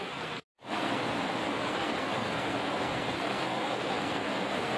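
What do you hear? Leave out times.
Water pouring over a small rocky waterfall and cascading down a stream: a steady rush of water.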